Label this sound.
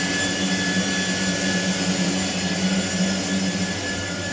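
factory machinery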